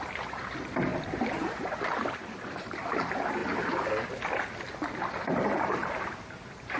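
Flood water splashing and sloshing against a rescue boat as it moves through, with irregular knocks and splashes and wind on the microphone.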